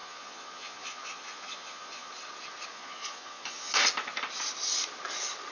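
Paper and card pieces handled on a craft table. Mostly quiet, then a sharp tap about four seconds in, followed by light rubbing and rustling.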